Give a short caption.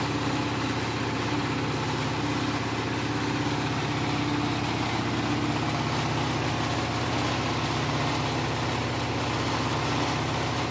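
Horizontal single-cylinder diesel engine running steadily under load, driving a rice huller-polisher mill as paddy is fed through it.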